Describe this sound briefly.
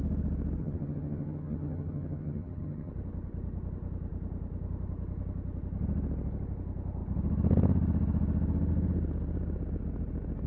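Honda Africa Twin 1100 DCT's parallel-twin engine on its stock exhaust, heard from the rider's seat.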